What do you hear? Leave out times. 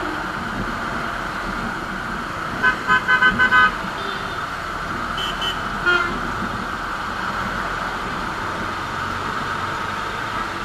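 Motorcycle riding through city traffic: steady engine, wind and road noise.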